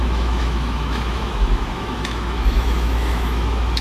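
Steady room noise, a low hum under an even hiss, with a couple of faint clicks.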